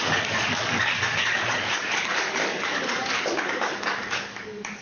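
Audience applauding, many hands clapping together, fading out near the end.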